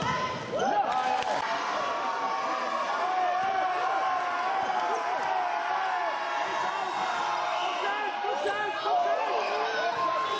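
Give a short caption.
Voices shouting and calling over one another in a large hall, with a basketball bouncing on the gym floor during play.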